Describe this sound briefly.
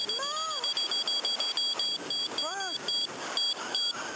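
Wind rushing over the microphone during a tandem paraglider flight, a steady loud noise, with brief voice-like calls now and then.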